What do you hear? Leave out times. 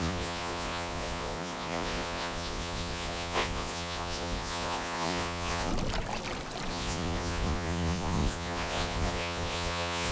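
Small sea waves washing and lapping at the shore, a steady wash of water that swells and eases now and then.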